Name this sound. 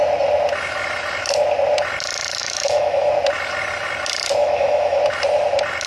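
RC excavator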